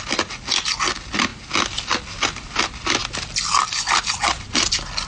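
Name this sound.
ice chewing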